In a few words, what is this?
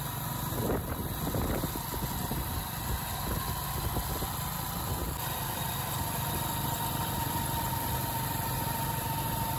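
motorcycle engine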